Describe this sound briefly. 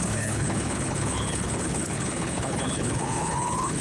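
Steady roadside traffic noise: a low engine hum over a constant rush, with a few faint short chirps.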